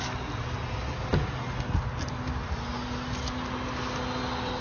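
Steady low vehicle rumble, with two short clicks about a second and a half and two seconds in as the rear door of a Ford F-250 pickup is unlatched and opened.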